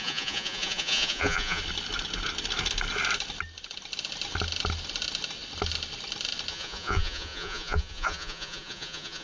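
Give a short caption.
Moped engines idling with a rapid, fine putter.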